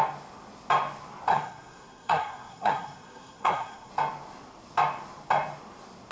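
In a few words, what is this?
leg press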